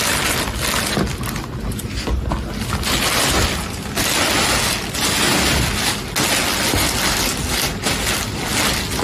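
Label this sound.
plastic wrap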